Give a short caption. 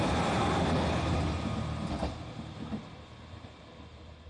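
JR Shikoku 2000 series diesel tilting train passing through the station while accelerating.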